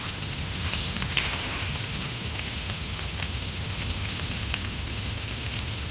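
Steady hiss of splash-pad water jets spraying and pattering onto the wet rubber play surface.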